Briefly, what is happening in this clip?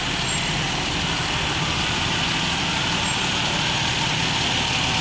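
Fire truck siren.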